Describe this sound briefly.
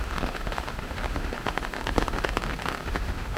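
Steady rainfall, an even hiss with a dense patter of individual drops hitting surfaces.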